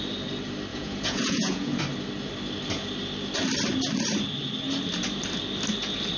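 Industrial sewing machine's motor running with a steady whine, with a few short bursts of stitching and fabric handling about a second in and again around four seconds in.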